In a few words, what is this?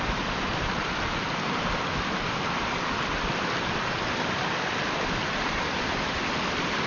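stream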